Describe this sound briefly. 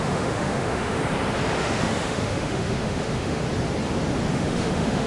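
Ocean surf washing onto a shore, a steady wash that swells now and then.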